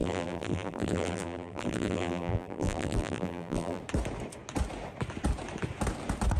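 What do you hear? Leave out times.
Gunfire: many sharp shots at irregular intervals, several coming in quick runs.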